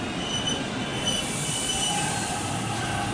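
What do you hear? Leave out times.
TTC T-1 subway train running over curved track and switches, its steel wheels squealing in shifting high tones that come and go, over the rumble of the cars on the rails.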